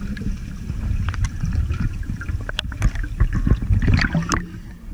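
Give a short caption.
Underwater sound of a scuba diver's regulator breathing.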